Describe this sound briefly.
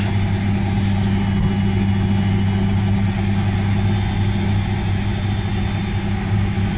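Washing machine on its spin cycle: a steady low machine hum that holds at one pitch.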